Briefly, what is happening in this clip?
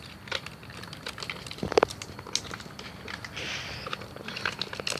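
Small plastic water bottles crinkling and crackling as they are squeezed while being drunk down fast.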